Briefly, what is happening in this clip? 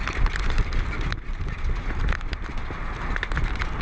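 Loud, rough wind noise on the microphone, heaviest in the low end, from a tornadic storm.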